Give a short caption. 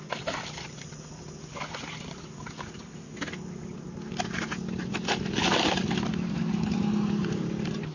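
Water splashing and sloshing with scraping and knocking as a fine-mesh fish trap net is handled.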